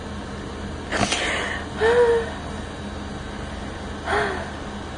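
A person's short breathy exhales and brief voiced sounds: a sharp breath about a second in, a short voiced 'mm'-like sound about two seconds in, and another smaller one near the end, over a low steady hum.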